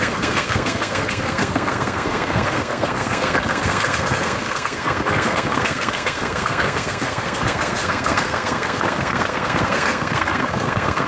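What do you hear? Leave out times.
Fareed Express passenger coaches running along the track, heard from an open coach doorway: a steady rumble with continual clatter from the wheels on the rails.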